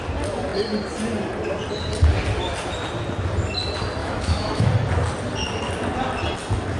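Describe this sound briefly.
Table tennis balls clicking off bats and the table in quick rallies, many short sharp ticks, with more ball bounces from neighbouring tables, echoing in a large sports hall.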